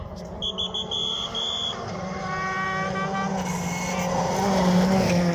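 Rally car engine approaching at speed on a gravel stage, growing steadily louder and rising in pitch as it comes through the bend. Near the start, a few short shrill toots sound over it.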